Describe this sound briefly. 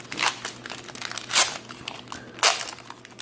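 Foil wrapper of a 2017 Panini Prizm retail card pack crinkling and tearing as it is ripped open by hand, in several short bursts.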